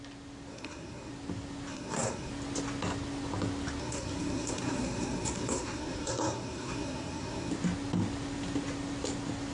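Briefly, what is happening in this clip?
Scattered light clicks and taps of small metal tools and parts against a Kodak Retina IIIc camera body during reassembly.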